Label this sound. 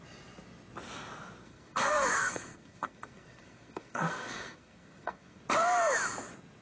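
human voice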